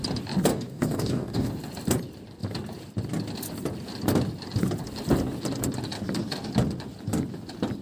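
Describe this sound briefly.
Footsteps on a suspension footbridge deck, with irregular sharp clicks and knocks over a fluctuating low rumble.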